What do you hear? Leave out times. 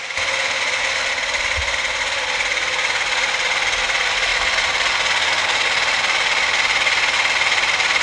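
3D-printed model turboshaft engine running and spinning a propeller.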